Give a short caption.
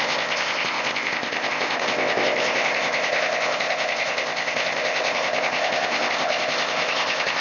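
Gilson 8 HP gear-drive snowblower's single-cylinder engine running steadily, a fast even rattle of firing strokes.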